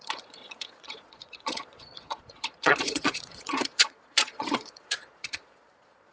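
Metal clicks and clacks from a DS39 heavy machine gun's feed mechanism and action being worked by hand, clearing a lock-up caused by a cartridge seated too shallow in the belt. Scattered light clicks, then a quick run of sharper clacks about two and a half to four and a half seconds in.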